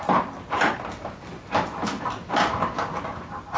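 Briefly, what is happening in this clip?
African grey parrot splashing and dabbling in a shallow water dish while playing with a toy turtle, in several separate spells of splashing with sharp clicks and knocks between them.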